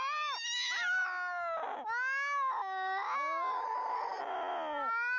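Domestic cat yowling aggressively in a long, drawn-out caterwaul whose pitch swoops up and down. There is a rougher, harsher stretch about three and a half seconds in.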